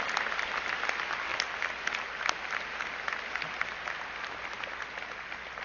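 A large crowd applauding, the clapping slowly dying down.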